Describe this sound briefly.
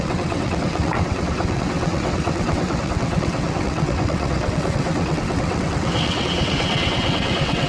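Portable steam engine running a sawmill with a fast, even beat.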